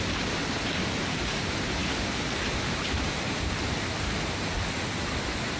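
Steady rushing of a waterfall's stream, an even hiss of running water, with a couple of faint clicks.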